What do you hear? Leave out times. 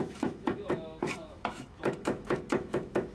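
Two cleavers chopping green chili peppers on a round wooden chopping block.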